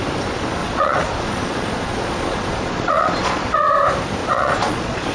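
Scottish cat mewing in short calls: once about half a second in, then three more in quick succession a couple of seconds later.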